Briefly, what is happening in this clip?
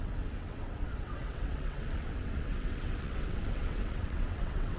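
Steady road traffic noise, with cars running past.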